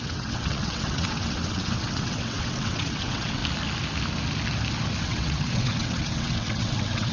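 Steady trickling and splashing of water in a shallow stream, an even rushing hiss.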